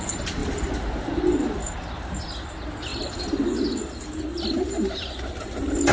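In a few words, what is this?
pigeon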